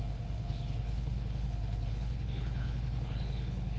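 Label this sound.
motorcycle engine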